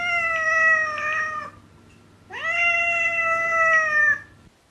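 Black-and-white domestic cat meowing: two long, drawn-out meows a little under a second apart, the second starting with a quick upward slide in pitch.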